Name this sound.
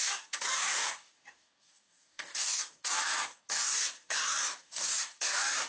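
plaster trowel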